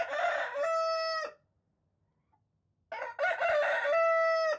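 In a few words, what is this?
cat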